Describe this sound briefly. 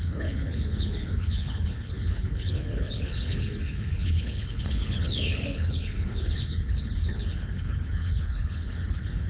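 Birds chirping and calling repeatedly over a steady high drone and a constant low rumble, in open countryside.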